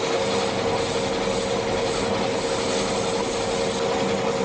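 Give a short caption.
Airbrushing setup running: a steady mechanical hum with a constant rushing hiss of air as black paint is sprayed.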